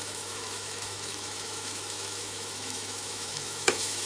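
Vegetables sizzling gently in oil in a frying pan as they are stir-fried with a wooden spatula, with one sharp knock of the spatula against the pan near the end.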